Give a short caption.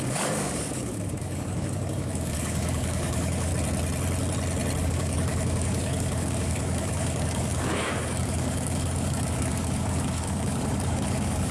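Fox-body Ford Mustang 5.0's V8 idling steadily at the drag strip starting line.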